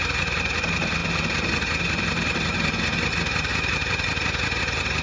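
Steam locomotive in steam: a steady hiss with a high, even tone running through it and a low rumble that comes and goes underneath.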